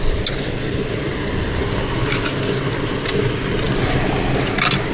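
Steady outdoor background noise with a few short crackles, the clearest about half a second in and near the end.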